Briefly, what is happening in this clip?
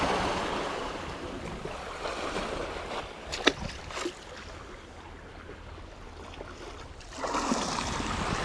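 Wind on the microphone over sea waves lapping.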